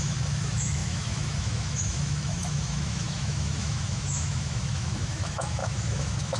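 Birds calling in the background: short high chirps every second or two, then a run of brief sharper calls in the last couple of seconds, over a steady low rumble.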